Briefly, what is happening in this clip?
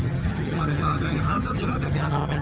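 Voices talking inside a moving passenger van's cabin, over the steady low hum of its engine and road noise.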